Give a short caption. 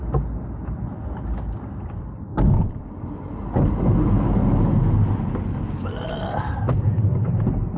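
Knocks and clunks of things being handled and moved inside a parked van: five or so sharp knocks.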